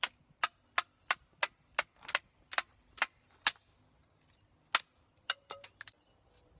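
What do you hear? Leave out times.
Hand-tool work.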